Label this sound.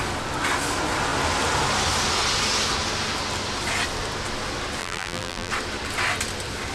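traffic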